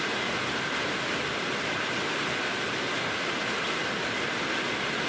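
Steady rain falling on the shelter roof overhead, an even, unbroken hiss.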